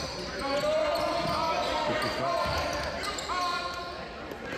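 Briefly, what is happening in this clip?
Basketball game sounds echoing in a large gym: players and spectators shouting, sneakers squeaking on the hardwood and a basketball bouncing.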